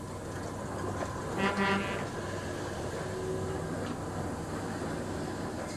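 Goods train passing close by, a steady rumble and rattle of wagons that builds at the start and eases near the end. A train whistle gives a short double toot about a second in.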